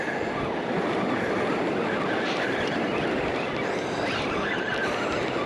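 Spinning reel being cranked steadily while reeling in a hooked fish, with the wash of surf behind.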